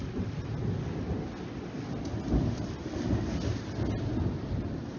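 Rolling thunder: a long, low rumble that swells just after the start, peaks about halfway through, and slowly dies away.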